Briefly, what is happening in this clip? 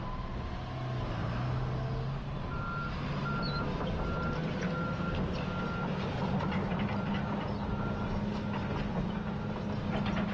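John Deere 180G excavator's diesel engine running steadily under load.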